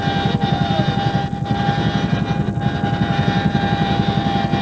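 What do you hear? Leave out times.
CH-47 Chinook helicopter in flight, heard from inside the cabin with the rear ramp open: a rapid, even rotor beat with a steady high whine over it.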